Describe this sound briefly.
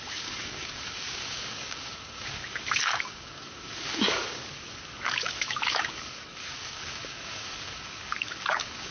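Water sloshing and splashing in a string of short, separate splashes, with quieter dripping and trickling between them.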